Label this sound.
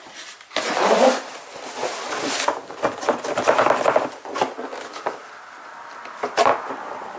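packing material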